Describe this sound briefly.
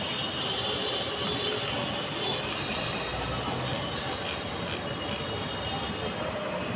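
Steady outdoor city ambience under a darkening sky: a continuous even rushing noise with no clear single source.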